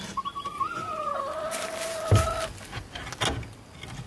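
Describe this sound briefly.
Hens giving two long, drawn-out calls, a noise that she takes as a sign that one has just laid an egg. A few sharp knocks come in between as the nest boxes are handled.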